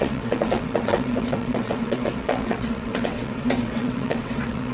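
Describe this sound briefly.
A spoon scraping and tapping against a mixing bowl as cake batter is spooned into a pan.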